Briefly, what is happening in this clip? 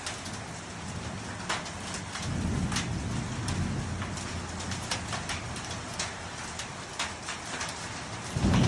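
Hailstorm: a dense, uneven stream of sharp hailstone impacts over a steady hiss of falling rain and hail.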